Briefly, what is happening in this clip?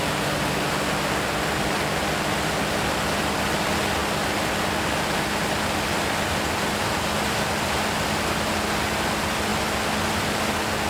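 Steady rushing of air past an aircraft in flight, a loud even hiss with a faint steady low hum underneath.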